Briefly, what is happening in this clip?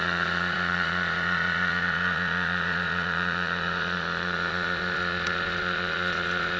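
Outboard motor running steadily at speed.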